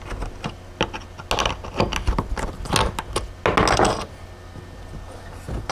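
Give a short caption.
Handling clatter: a brass cap and its wooden clamping jig being taken apart on a CNC router bed.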